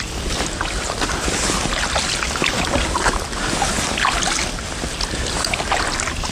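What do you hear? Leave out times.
Kayak paddle strokes in calm canal water: the blades dip and splash.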